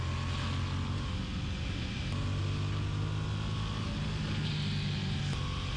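Motorcycle engine running, its low note shifting slightly in pitch a few times.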